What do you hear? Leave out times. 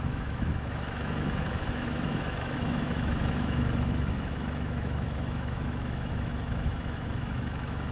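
An engine idling steadily, a low hum with a constant pitch.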